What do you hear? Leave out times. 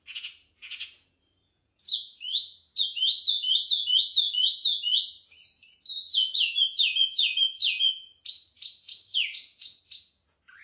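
Caged wambi mini songbird singing loud, clear, varied phrases of rapid high notes, broken by short pauses.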